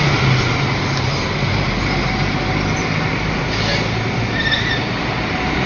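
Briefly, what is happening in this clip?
Weichai WP6.220E50 six-cylinder diesel of a Yutong ZK6876H5Y coach pulling away from standstill.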